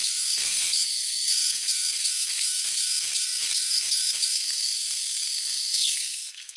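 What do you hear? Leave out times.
Angle grinder with a sanding disc grinding rust off a cast-iron car brake disc.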